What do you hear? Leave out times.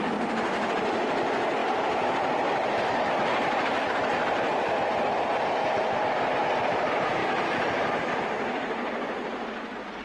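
Steam locomotive 46233 Duchess of Sutherland, a four-cylinder LMS Princess Coronation Pacific, working hard up the bank with its train, loudest as it passes close by, with its exhaust and the coaches' wheels clacking over the rail joints.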